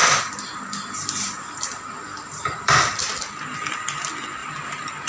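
Two sharp knocks about three seconds apart, over faint rustling of a plastic bag of glutinous rice flour being poured into a plastic tub.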